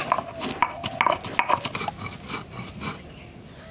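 Stone roller crushing whole black peppercorns and salt on a flat grinding stone (shil-nora): a quick run of about seven sharp cracks and knocks in the first two seconds, then softer rolling and scraping of stone on stone.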